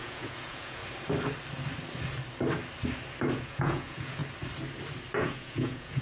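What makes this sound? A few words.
frying pan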